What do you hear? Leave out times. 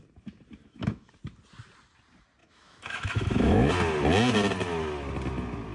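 Dirt bike engine running while the bike is ridden along a trail, its revs changing several times.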